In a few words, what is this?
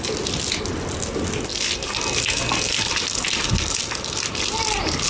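water splashing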